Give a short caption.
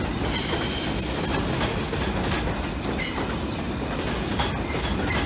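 An R160 subway train rolling past on curved elevated track through switches, its wheels squealing in many short high-pitched tones over a steady rumble, with clattering over the rail joints.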